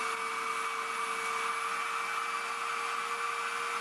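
Vacuum motor running steadily with a constant whine, its hose sucking fine dust from a bucket through a cyclonic separator and a wet scrubber.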